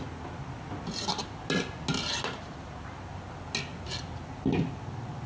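Metal kitchen utensils clinking and knocking against pots and dishes at a street-food stall: a scatter of sharp strikes, the loudest one about three-quarters of the way through, over a steady low hum.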